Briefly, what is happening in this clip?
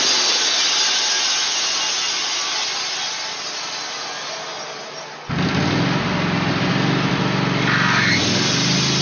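Wood-Mizer LT15 band sawmill running: a steady engine hum under the broad hiss of the band blade sawing through maple.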